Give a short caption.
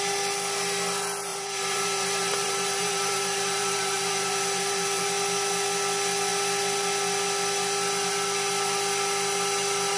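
AL960B metal lathe running steadily with a constant whine as its cutting tool turns an aluminium flywheel blank, throwing off chips.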